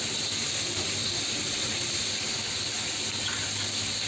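Sliced bitter gourd and onion sizzling steadily in hot mustard oil in an aluminium kadai, freshly added to the oil, while a steel spatula stirs them.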